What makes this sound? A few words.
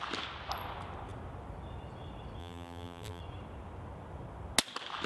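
suppressed pistol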